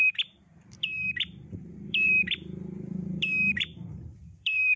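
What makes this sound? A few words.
songbird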